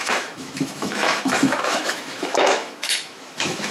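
Cardboard shipping box being rummaged and torn: a series of short crinkling rips and clattering knocks, the loudest about two and a half seconds in.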